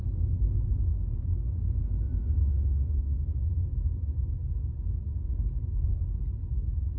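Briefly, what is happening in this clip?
Road and engine rumble of a moving car, heard from inside the cabin: a steady low drone of tyres and engine.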